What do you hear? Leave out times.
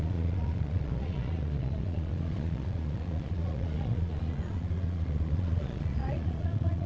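Motorbike engine running steadily at low speed, a constant low rumble, amid the chatter of a dense street crowd and other scooters.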